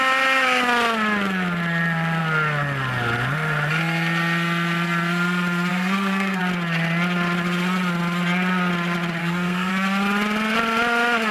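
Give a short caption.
Minimoto racing pocket bike's small two-stroke engine at high revs, heard onboard.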